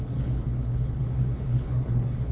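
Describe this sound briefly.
Steady low hum.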